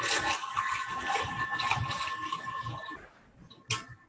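Water running and splashing as rubber stamps are rinsed of acrylic paint, stopping about three seconds in; a single sharp click near the end.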